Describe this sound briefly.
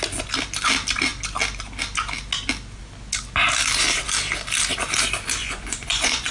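Close-up chewing of small whole crabs, the shells cracking between the teeth in quick, crisp crunches.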